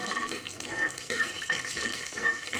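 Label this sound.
stirring pot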